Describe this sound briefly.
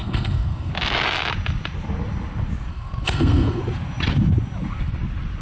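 Aerial firework shells bursting with a string of sharp, spaced bangs over a continuous low rumble.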